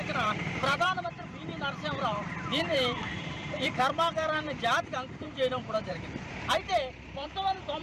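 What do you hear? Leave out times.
A man speaking loudly in Telugu, reading out a statement, over a steady low background rumble.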